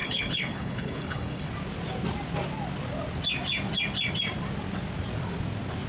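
A small bird chirping in two quick runs of about five short high notes each, one at the start and one about three and a half seconds in, over a faint low steady hum.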